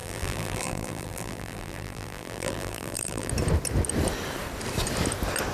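Scattered light metallic clicks and clinks of steel hand tools on a galvanised fence strainer's clamp: spanners on the clamp bolt, then pliers on the wire. Most of the clicks come in a cluster around the middle, with two sharp ones near the end.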